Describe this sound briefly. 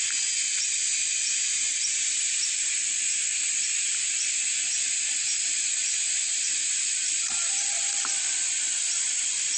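Steady high-pitched chorus of insects.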